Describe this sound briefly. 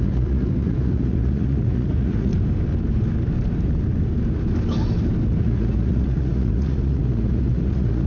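Airbus A380's four Rolls-Royce Trent 900 turbofans at takeoff thrust, heard from inside the rear economy cabin as a steady low rumble during the takeoff.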